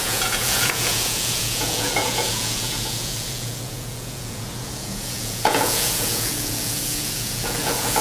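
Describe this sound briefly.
Food sizzling and frying in sauté pans on a gas range while a pan is flambéed, the sizzle swelling and fading in waves. Sharp clinks of metal utensils against the pans come now and then.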